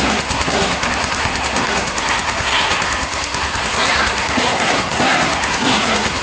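Trailer-mounted concrete mixer's diesel engine running steadily with a rapid knocking beat, and a hiss that comes and goes over it.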